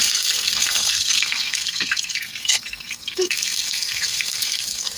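Eggplant slices frying in hot oil in a pan: a steady sizzle full of fine crackles, with one sharp click a little under three seconds in.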